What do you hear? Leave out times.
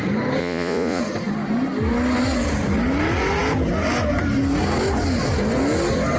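Car engines revved hard over and over during burnouts and donuts.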